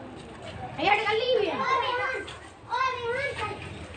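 Boys' voices talking loudly in two stretches, one about a second in and a shorter one near the end, high-pitched child speech over low street background noise.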